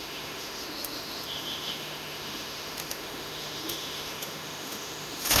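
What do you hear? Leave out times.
Great spotted woodpecker pecking at peanuts in a wire-mesh feeder: irregular sharp metallic taps and clinks, often in quick runs, with faint birdsong in the background.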